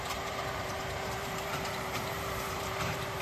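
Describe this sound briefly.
Kubota tractor engine running steadily while it drives a square hay baler, with the baler's mechanism clicking throughout.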